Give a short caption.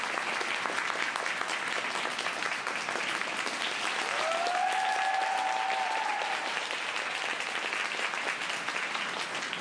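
Audience applauding.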